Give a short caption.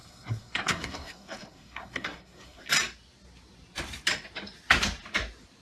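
Irregular knocks and thuds of someone walking indoors and handling a door, with rubbing from a handheld phone.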